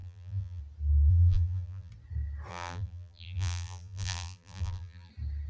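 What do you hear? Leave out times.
Graph paper and a plastic ruler being handled on a desk, with a pen scratching as it draws along the ruler: several short scratching and rustling sounds over an uneven low rumble.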